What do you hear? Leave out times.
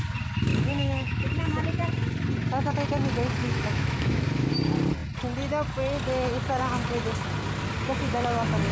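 People talking over street traffic, with a vehicle engine idling steadily.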